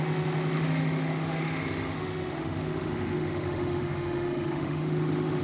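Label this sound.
engine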